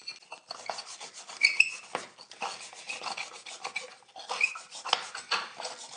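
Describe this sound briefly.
Small metal parts of a Bosch Hall-sensor ignition unit scrubbed by hand against a red abrasive fleece pad: quick, irregular scratchy rubbing strokes, cleaning off grime and rust.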